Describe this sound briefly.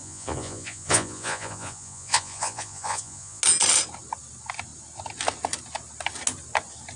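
A bent steel wire clicking, tapping and scraping inside a Craftsman chainsaw's plastic fuel tank as it is worked through the filler neck, with the saw knocked about on concrete.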